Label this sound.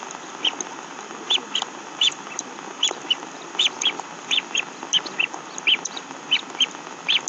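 bird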